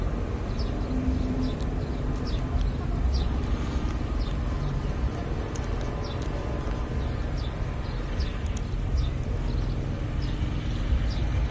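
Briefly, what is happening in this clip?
Outdoor close-up recording: a steady low rumble of wind on the microphone, with small scattered clicks from a baby monkey chewing leafy stems right by the phone.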